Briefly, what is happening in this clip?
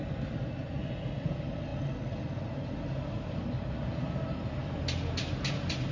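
Steady low rumble of street background noise.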